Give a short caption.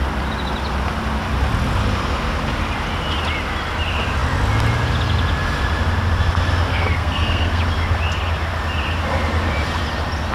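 Outdoor ambience: a steady low rumble with short bird chirps now and then.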